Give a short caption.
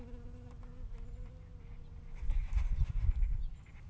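Honeybee buzzing in flight close to the microphone.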